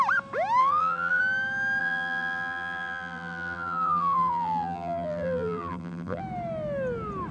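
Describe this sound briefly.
Siren of an old fire truck pulling away: a short burst of fast yelps.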